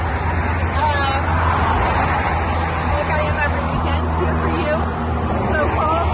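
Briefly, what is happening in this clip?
Road traffic from a busy street alongside, a steady low rumble with passing-vehicle noise, and faint, indistinct voices now and then.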